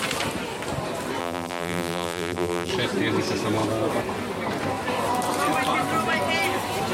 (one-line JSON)
{"title": "Market Dolac: Lost in translation", "date": "2001-07-16 15:00:00", "description": "atmosphere of the market with tree dialogues between urban customers and farmers", "latitude": "45.81", "longitude": "15.98", "altitude": "136", "timezone": "Europe/Zagreb"}